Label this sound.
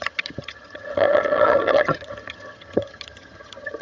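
water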